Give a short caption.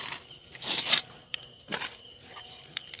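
Rustling and crunching of dry leaves and grass, in several short scraping bursts with a few sharp clicks.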